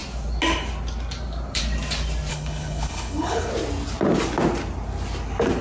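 Light knocks and clicks of an empty plastic spray bottle and its unscrewed nozzle being handled and set down on a granite countertop, the loudest pair about four seconds in, then a few clicks as a plastic storage box's lid is lifted near the end.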